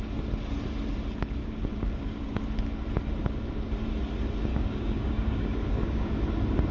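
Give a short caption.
Large cruise ferry's engines running as a low, steady rumble with a steady hum over it as the ship manoeuvres slowly in to berth.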